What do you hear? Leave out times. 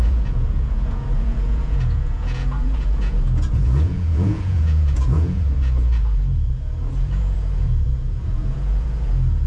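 Race-prepared Honda Civic VTi's 1.6-litre four-cylinder engine heard from inside the stripped, caged cabin.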